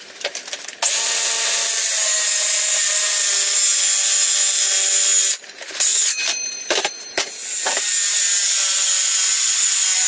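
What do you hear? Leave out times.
DeWalt cordless circular saw cutting through MDF board, its motor whining steadily under load in three long runs with short pauses and a few knocks between them.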